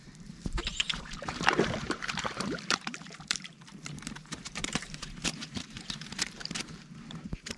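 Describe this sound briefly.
Water splashing and sloshing at the lake's edge as a hooked brook trout is brought in through the shallows.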